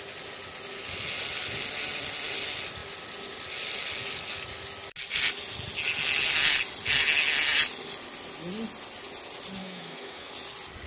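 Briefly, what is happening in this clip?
Rotary carving tool grinding into wood in short bursts.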